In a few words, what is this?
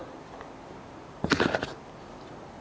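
mounting fitting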